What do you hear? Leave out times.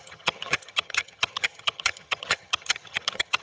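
Open-end ratchet spanner working a hex fitting.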